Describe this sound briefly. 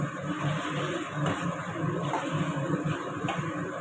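Metal ladle stirring chicken pieces frying dry in masala in a metal kadhai, with sharp irregular clanks of the ladle against the pan over a steady sizzle.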